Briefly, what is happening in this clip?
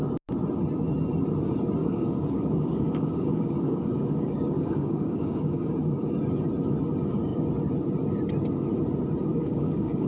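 Jet airliner cabin noise: the steady rush of engines and airflow heard from a window seat.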